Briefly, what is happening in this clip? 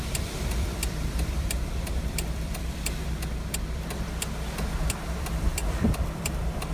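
Car engine idling, a steady low hum heard from inside the cabin, with storm waves breaking against the sea wall outside.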